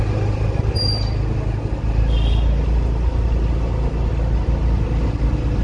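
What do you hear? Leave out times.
A motor vehicle engine running steadily.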